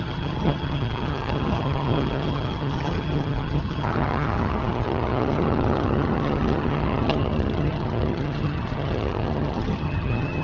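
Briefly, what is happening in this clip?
Riding on a road bike with wind buffeting the microphone and a steady road rumble.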